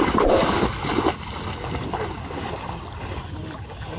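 Hard splashing in shallow water as a thrown fishing spear (teta) strikes and a wader lunges through the water, with one sharp, loudest splash about half a second in. It dies down after about a second to gentle sloshing and lapping.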